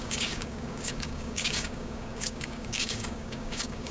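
Pages of a paperback book being turned by hand: a quick, uneven run of short papery rustles and flicks, about two or three a second.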